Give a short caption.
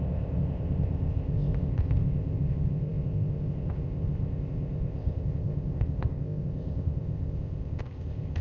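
Inside a moving car: steady engine and road rumble.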